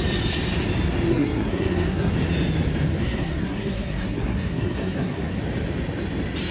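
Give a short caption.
Freight cars rolling slowly through a curve: a steady rumble of steel wheels on rail, with high-pitched wheel flange squeal coming and going, and a few clicks from rail joints.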